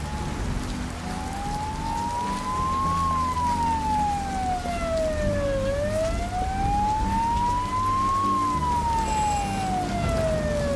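Emergency vehicle siren wailing, slowly rising and falling twice, over steady rain.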